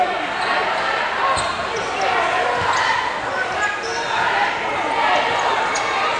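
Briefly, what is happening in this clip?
Crowd chatter echoing in a gym, with a basketball bouncing on the hardwood court a few times and sneakers squeaking now and then.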